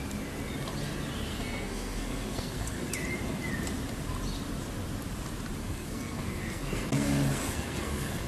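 Boxer puppy chewing on a braided rope toy, with small birds chirping now and then in the background over a steady low rumble. A brief, louder low sound comes about six and a half seconds in.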